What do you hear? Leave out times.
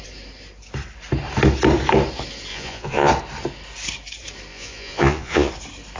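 Small cardboard board books being handled, rubbed together and set down into a cardboard box tray: irregular taps, knocks and scrapes that come in clusters with short pauses between.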